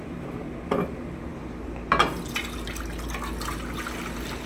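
A couple of light knocks as a plastic measuring cup is picked up, then, a little over two seconds in, about 500 ml of water pouring from it into an empty saucepan, splashing steadily.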